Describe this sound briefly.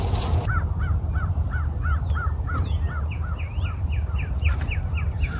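Crows cawing.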